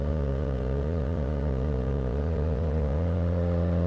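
Yamaha XJ6N motorcycle's 600 cc inline-four engine running steadily under way, its pitch rising gently over the last second or so as the revs climb.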